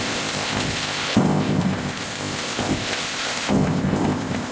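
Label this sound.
fireworks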